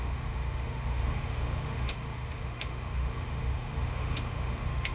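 Turn-knob switch on a metal lamp socket clicking four times as it is turned on and off, over a steady low hum.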